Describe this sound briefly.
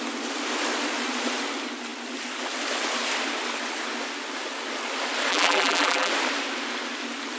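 Small Caribbean surf washing and lapping onto a sandy beach.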